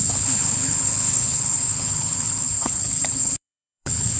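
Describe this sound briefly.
A steady, high-pitched drone of insects, likely cicadas or crickets, over a low background rumble.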